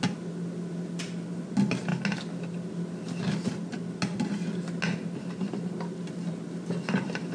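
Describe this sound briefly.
Pink wire egg dipper and egg knocking against a plastic cup of egg dye, making scattered light clicks and taps at irregular intervals over a faint steady hum.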